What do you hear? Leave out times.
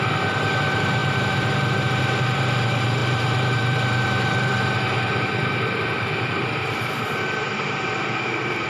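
Ward 3DB capstan lathe running with a steady mechanical hum and whine.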